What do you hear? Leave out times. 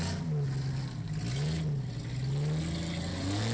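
Offroad Jeep Cherokee's engine revving repeatedly under load as the vehicle works its way out of a mud pit, the pitch climbing and falling again and again.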